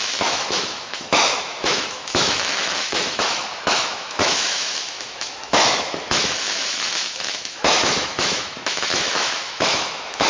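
Consumer aerial fireworks going off in quick succession: a string of sharp bangs, about one or two a second, over a steady hiss.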